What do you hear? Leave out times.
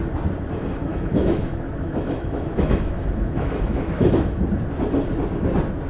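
Running sound inside a JR East KiHa 110 diesel railcar (DMF14HZA engine): a steady rumble of the car on the rails.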